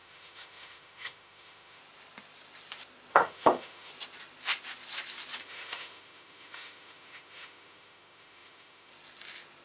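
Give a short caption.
Metal parts of an old two-speed hand drill being handled and taken apart: faint clicks and rubbing of gears and shafts in the frame.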